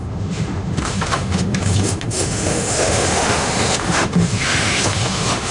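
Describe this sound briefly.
Paper rustling and crinkling as a card mailer envelope is handled and opened and a letter is drawn out.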